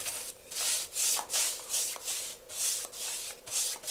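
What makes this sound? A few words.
rubbing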